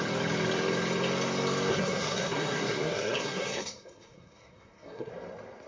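Steady rain on a wet street with a low, even drone underneath, both cutting off suddenly about three and a half seconds in. Near the end, quieter scratching of a pen writing on a paper card.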